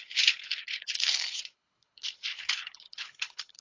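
Sheets of drawing paper being handled and slid about on a desk: rustling and crinkling in two spells of about a second and a half each.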